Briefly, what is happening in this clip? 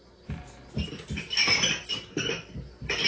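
Rummaging among cups.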